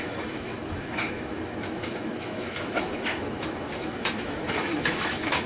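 Envelope and letter paper rustling and crinkling as a letter is pulled out and unfolded: scattered faint crackles, busier near the end.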